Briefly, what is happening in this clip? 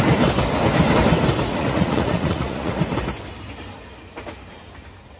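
JR Shikoku 2700-series diesel express train passing close by, its wheels clattering over the rails.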